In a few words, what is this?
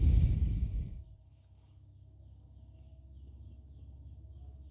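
breathing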